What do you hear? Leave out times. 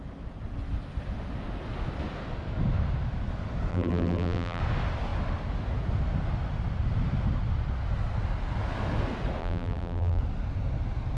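Ocean surf breaking on a beach.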